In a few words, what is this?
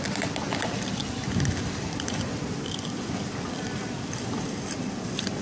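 grass rustling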